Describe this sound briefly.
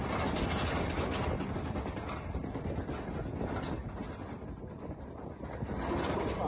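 Vehicle engine and road rumble from a vehicle driving alongside the race, with indistinct voices over it and louder swells now and then.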